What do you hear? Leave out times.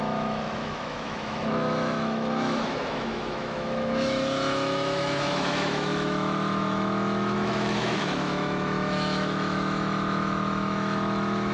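Straight-piped BMW E92 M3 V8 exhaust, resonators removed, heard from inside the cabin at highway speed.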